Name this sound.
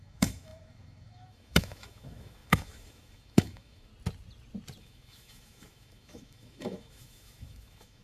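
chopping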